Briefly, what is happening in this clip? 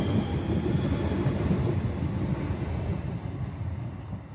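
DART electric multiple-unit train pulling out of the platform, with wheel-on-rail rumble and a faint motor whine that climbs a little in pitch.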